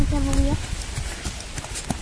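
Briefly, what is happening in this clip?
Footsteps walking over dry straw and ploughed soil, an uneven run of soft crunching thuds.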